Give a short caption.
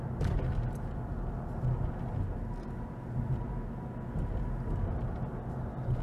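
Car driving along a city road, heard from inside the cabin: a steady low rumble of engine and tyre noise.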